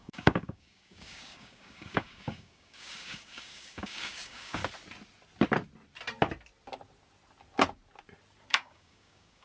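About ten sharp knocks and clunks, with rustling in between, as things are handled and moved about inside a campervan. It goes quiet about a second before the end.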